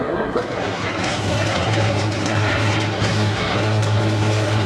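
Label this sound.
freight train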